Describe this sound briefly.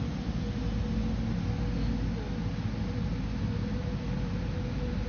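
Steady low outdoor background rumble.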